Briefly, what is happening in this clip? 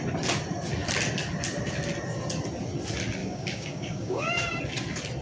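Domestic cats meowing.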